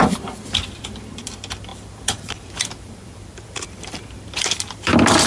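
Scattered light clicks and taps of a small screwdriver and hard plastic RC-car chassis parts being handled while a small screw is driven in to clamp the steering servo, with a louder clatter of handling near the end.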